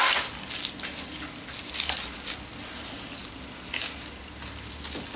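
Gloved hands handling and pressing chopped strand fiberglass mat onto a resin-wetted surface: a brief swish at the start, then faint crackling and rustling.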